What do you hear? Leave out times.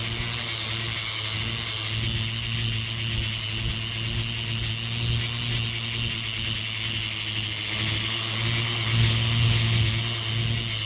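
Angle grinder with a knotted wire cup brush scouring a rough-sawn wooden beam, bringing up the grain.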